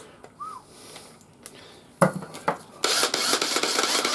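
A few handling clicks and a sharp knock about two seconds in. Then, for the last second and a half, a cordless drill fitted with a wire brush wheel starts spinning with a loud, hissy whir.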